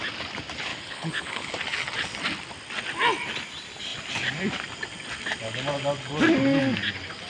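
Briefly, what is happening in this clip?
Goats grazing close by.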